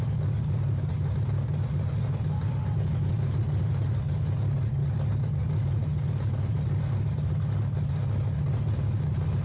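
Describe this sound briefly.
Monster truck's big engine running loud and steady, a deep low rumble with no revving up or down.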